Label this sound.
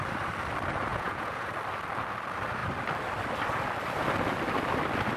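road noise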